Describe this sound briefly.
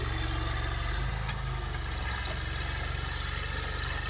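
Engine of an old Massey Ferguson MF-40 tractor-loader-backhoe running as the machine works dirt with its front loader bucket; the engine note swells and eases, with occasional knocks and clanks.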